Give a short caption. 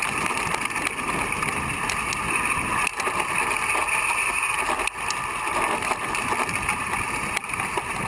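Mountain bike riding noise on a rocky downhill trail, picked up by a camera carried on the bike or rider: a steady rush with constant rattling and knocking as the tyres and frame go over stones.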